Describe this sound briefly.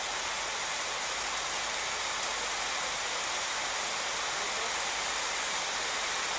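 Heavy rain falling on a wet asphalt street, pavement and grass: a dense, even hiss that grows slowly louder.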